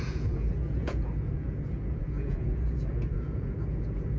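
Steady low rumble of a high-speed train running at speed, heard from inside the carriage, with a short click about a second in.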